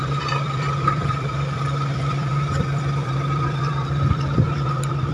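Large passenger ship's engines running as it comes alongside the quay: a steady low hum with a faint steady whine above it. A short knock sounds about three-quarters of the way through.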